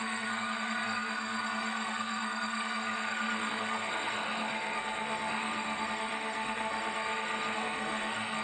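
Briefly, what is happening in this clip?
FPV tricopter's electric motors and propellers whirring steadily, heard from the camera on board, with a fixed hum.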